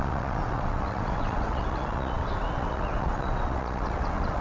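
Steady low outdoor rumble, with faint small-bird chirps and a quick trill of notes higher up, from about a second in to near the end.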